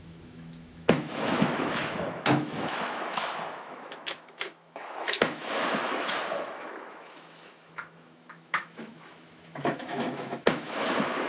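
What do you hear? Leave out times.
Rifle shots at uneven spacing: a Japanese Type 99 Arisaka bolt-action rifle in 7.7 mm Arisaka and other shooters' guns. Each sharp crack has a long echoing tail.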